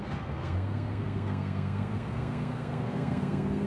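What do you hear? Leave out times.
Wagons of a broad-gauge container freight train rolling past across a bridge.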